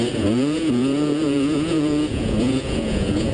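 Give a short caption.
GasGas Wild 300 quad's 300cc two-stroke engine, ridden hard on a dirt trail, revving up and falling back over and over.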